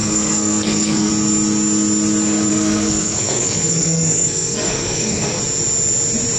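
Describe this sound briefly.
Large industrial CNC machine running.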